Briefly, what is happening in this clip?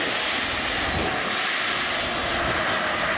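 Jet engines of Airbus A321neo airliners on the runway. First comes a steady engine whine with high tones.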